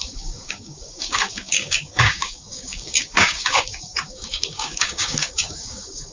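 Clicking and crackling of small green seed-pot pieces being snapped apart and pressed into a card holder, with two louder snaps about two and three and a half seconds in.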